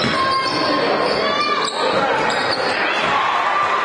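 Live gym sound of a basketball game in play: a ball dribbling on a hardwood floor, with voices echoing in a large hall and short high sneaker squeaks about two and a half seconds in.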